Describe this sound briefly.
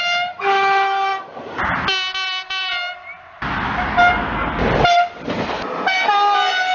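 Horns of SNCF passenger trains sounding over and over, a rapid string of short toots and longer held blasts at several different pitches, one train after another, each cut off abruptly. Between some blasts comes the rumble of a passing train.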